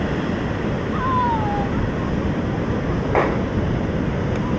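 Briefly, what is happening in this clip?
Ocean surf rushing steadily.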